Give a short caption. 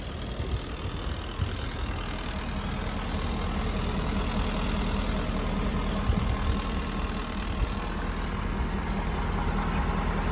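Ford 6.7 Power Stroke V8 turbodiesel idling steadily.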